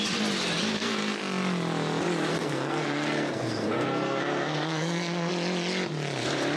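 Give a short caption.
Rally cars driven flat out on a stage, engines revving hard up and down through gear changes.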